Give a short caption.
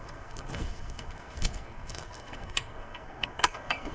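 Craftsman socket ratchet clicking in irregular runs as it loosens a 12 mm bolt on a drive-belt tensioner.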